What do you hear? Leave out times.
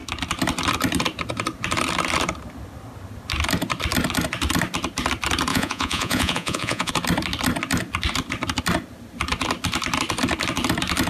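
Fast typing on a Durgod Taurus K320 mechanical keyboard with Cherry MX Brown switches: a dense run of key clacks with a few short pauses, recorded through a phone's built-in microphone.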